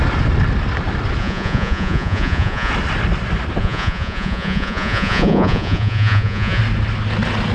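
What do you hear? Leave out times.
Wind buffeting a GoPro's microphone during a downhill ski run, over the hiss and scrape of sliding on packed snow.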